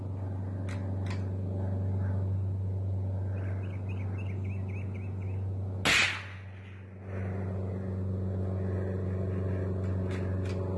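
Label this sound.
rifle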